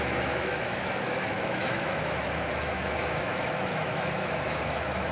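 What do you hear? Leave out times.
Steady mechanical drone of a waste-tyre pyrolysis plant's machinery running during processing, with a low hum underneath.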